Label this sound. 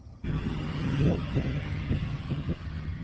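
wind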